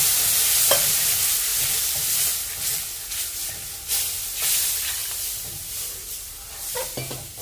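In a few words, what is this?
cooking pan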